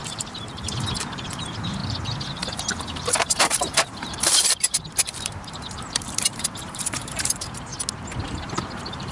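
Rapid, irregular clicking and clattering of plastic and metal parts as a flatscreen TV's back casing is unscrewed and pulled apart, with a cluster of louder clacks around the middle.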